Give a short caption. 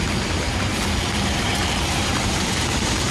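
Steady rain falling.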